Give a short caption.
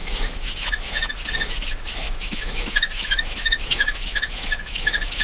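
Multi-grit fingernail file buffing a scrape out of a plastic action figure: faint, rapid back-and-forth rubbing strokes, pausing briefly a few times.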